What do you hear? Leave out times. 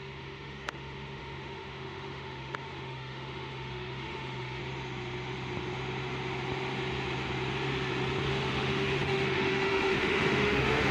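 Medium tour bus's diesel engine running steadily, growing louder as the bus approaches and pulls up close.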